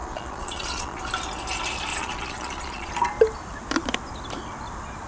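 Water poured from a plastic bottle into a metal pot, with light clicks and small knocks of the bottle and cap being handled, and a sharp knock at the very end.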